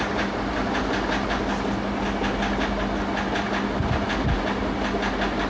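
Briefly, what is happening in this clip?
Hand mixing a crumbly mixture of rolled oats, flour and ghee with jaggery syrup on a plate.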